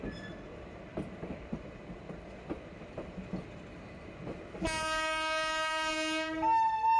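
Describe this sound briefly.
Passenger train rolling slowly over the rails, with a steady rumble and scattered wheel clicks.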